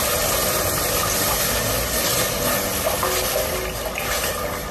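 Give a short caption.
Hot butter-and-flour roux sizzling in a stainless steel pot as chicken broth is poured in from a jug and stirred with a wooden spoon, with a steady hiss of frying and pouring liquid that slowly fades, and a few light scrapes of the spoon.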